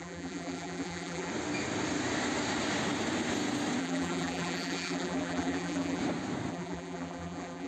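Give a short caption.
SM31 diesel shunting locomotive running light past at close range.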